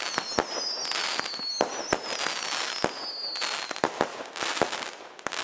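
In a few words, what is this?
fireworks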